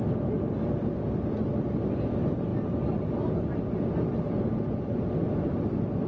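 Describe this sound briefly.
Steady drone of an airliner cabin in flight: engine and airflow noise with a constant hum.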